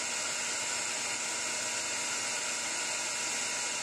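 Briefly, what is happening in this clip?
Hair dryer blowing hard, a steady rushing noise with a faint motor hum.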